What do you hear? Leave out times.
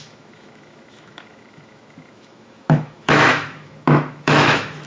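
Mallet striking a metal hand tool held upright on a leather holster on a workbench: sharp knocks, each with a short low ring.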